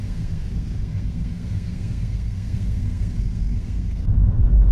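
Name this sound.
car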